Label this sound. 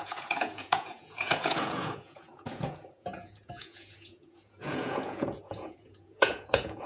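fork on plate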